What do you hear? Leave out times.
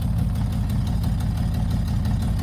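Honda CBX 1000's air-cooled inline-six engine idling steadily as it warms up.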